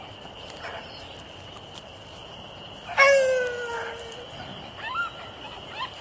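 Beagle baying on a rabbit's trail: about three seconds in, one loud drawn-out bawl that falls slightly in pitch, followed by a few short rising yelps.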